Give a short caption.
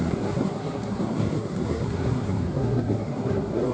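Double-stack intermodal well cars rolling past on steel wheels and rails, a loud, steady rumble.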